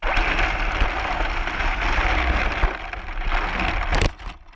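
Onboard sound from a camera mounted on a Traxxas RC car driving fast over grass: a loud, steady rushing and low rumble of wind, vibration and grass against the body. About four seconds in come a couple of sharp knocks as the car tips over and tumbles.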